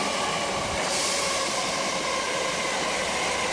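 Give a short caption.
South West Trains Class 455 electric multiple unit passing, its traction motors giving a steady whine of several tones that slowly fall in pitch, over the rumble of wheels on rail.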